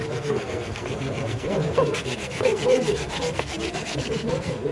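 Hand drill for friction fire: a wooden spindle spun back and forth between the palms, its tip grinding into a wooden fireboard with a fast, even, rhythmic scraping.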